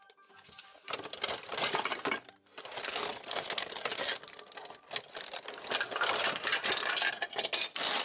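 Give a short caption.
Handling of a Lego Duplo box and its contents: cardboard rustling, the plastic bags of bricks crinkling and being torn open, and the hard plastic bricks clattering out onto a table.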